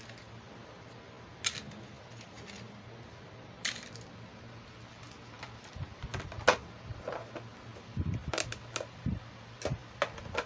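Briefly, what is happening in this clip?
Small plastic toy pieces clicking and tapping against each other and the tabletop as they are handled and set down.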